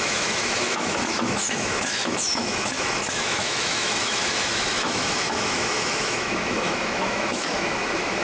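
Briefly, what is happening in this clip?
Automated transmission-gear crimp machine's push-off test station running through its cycle.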